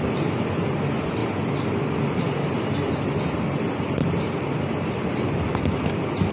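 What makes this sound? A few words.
sparrow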